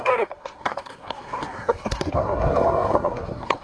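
Skateboard wheels rolling over smooth concrete in a bowl, a steady rumbling that swells about two seconds in, with several sharp knocks and clacks from the board.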